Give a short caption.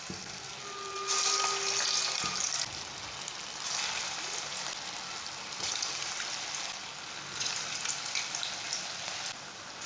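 Gram-flour and mint kababs deep-frying in hot oil: a steady sizzle that swells louder several times as more kababs are added to the oil.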